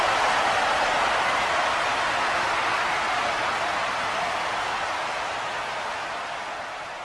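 A steady rushing noise that fades out gradually over the second half.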